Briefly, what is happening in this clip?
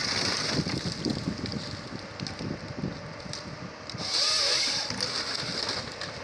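Tracked forestry harvester processing conifer stems.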